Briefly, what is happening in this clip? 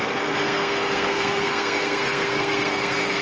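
R-1325ATC CNC router running.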